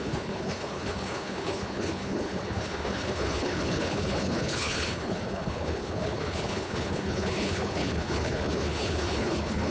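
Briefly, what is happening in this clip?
CSX freight train rolling past: a steady rumble of wheels on the rails with clickety-clack and brief high wheel squeals.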